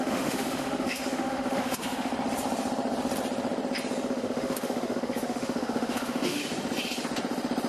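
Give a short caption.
Automatic wire-mesh welding machine running: a steady electric buzz that pulses rapidly and evenly as it welds the mesh, with scattered short metallic clicks and clanks from the feed.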